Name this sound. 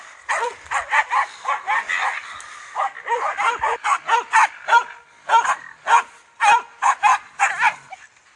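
dog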